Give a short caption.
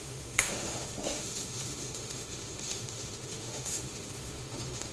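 A metal spoon stirring and turning poha in a stainless steel pan over a steady frying sizzle. The spoon scrapes and clinks against the pan now and then.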